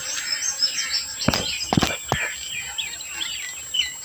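Small birds chirping and twittering outdoors, with a few sharp clicks near the middle.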